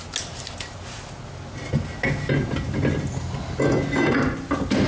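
Rear brake drum being handled and slid back over the hub and new brake shoes: a sharp click about half a second in, then a run of metal clanks and scrapes, loudest near the end.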